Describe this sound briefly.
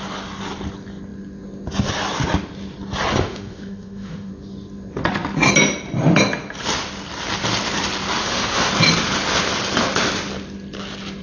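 Metal spoons clinking and scraping against ceramic bowls in scattered knocks, with two longer stretches of plastic bag crinkling as food is served out.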